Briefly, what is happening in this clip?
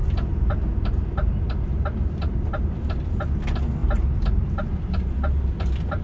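Turn-signal indicator ticking in a steady, even rhythm inside a DAF XF truck cab, over the low, steady running of the truck's engine.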